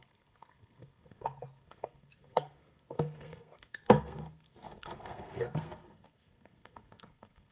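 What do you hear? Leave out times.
Grapefruit juice pouring from a plastic bottle into a glass pitcher in two long pours, the pitch rising as the pitcher fills. Before the pour the plastic bottle clicks and crackles as it is opened, and after it the bottle and pitcher knock and tap as they are handled and set down.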